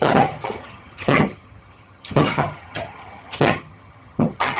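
Homemade wooden repeating slingshot firing shot after shot: about five sharp snaps and thwacks roughly a second apart as the rubber bands are released one after another.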